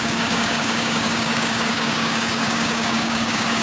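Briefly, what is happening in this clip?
Red envelope making machine running.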